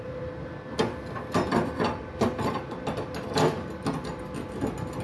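MultiPro MMA 120 inverter stick welder switched on and humming steadily, with a string of irregular sharp clicks and knocks from about half a second in to near the end.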